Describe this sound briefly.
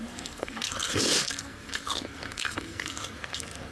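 Close-up eating sounds of a person chewing a mouthful of chicken biryani eaten by hand: soft wet chewing and mouth clicks.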